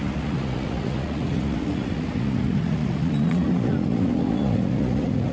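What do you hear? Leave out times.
Steady road traffic rumble.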